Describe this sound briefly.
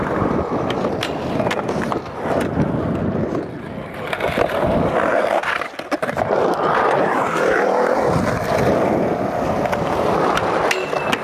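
Skateboard wheels rolling over concrete, with many sharp clacks and knocks of the board hitting the ground.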